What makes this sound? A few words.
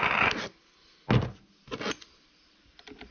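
heat gun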